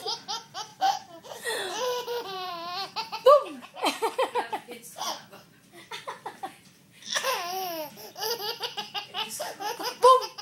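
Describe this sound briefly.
Toddler laughing hard: several bouts of quick, rhythmic belly laughs and giggles, with short pauses for breath between them.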